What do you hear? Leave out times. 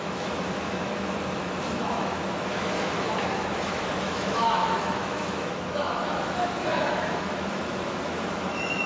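Echoing splashing and sloshing of water in an indoor pool as children jump in and swim, over a constant low hum, with children's voices now and then.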